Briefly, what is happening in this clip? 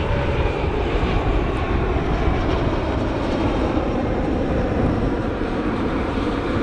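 Jet engines of a Boeing 777 on final approach to land.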